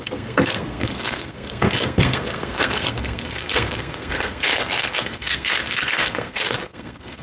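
Blue floam, slime packed with tiny foam beads, squeezed and kneaded by hand, giving irregular crackling and crinkling as the beads press and shift.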